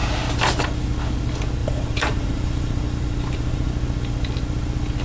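A steady low hum with a few light clicks, the sharpest about two seconds in.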